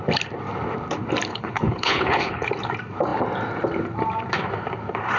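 Water sloshing and splashing in a plastic tub as a large sheet of watercolour paper is bent and pushed into it, with the stiff paper rustling in irregular bursts.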